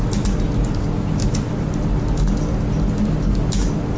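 Computer keyboard being typed on: a run of irregular key clicks, one louder click near the end, over a steady low hum.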